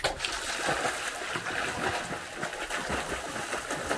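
Seawater lapping and splashing in the shallows: a steady watery wash with scattered small splashes.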